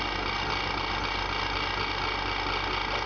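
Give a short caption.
Drill press running with a steady hum as its bit drills holes through a metal exhaust tube, the perforated inner core of a homemade glasspack muffler.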